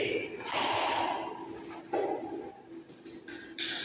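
A single sharp knock on the table about a second in, with a ringing room echo, then a softer knock and faint handling sounds as a plastic reagent bottle is taken from its kit box and its cap worked open.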